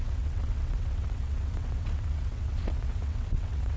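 Background noise of an old 16mm film soundtrack: steady hiss and low hum, with scattered crackles and a louder pop about three seconds in.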